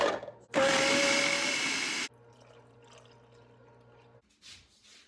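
Countertop blender with a glass jar running: a brief pulse, then a loud steady run of about a second and a half that cuts off sharply.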